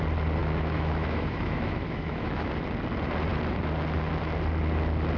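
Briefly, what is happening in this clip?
Mudry CAP 10's four-cylinder Lycoming piston engine and propeller droning steadily in flight, heard on board with airflow rush. The low hum dips slightly a few times.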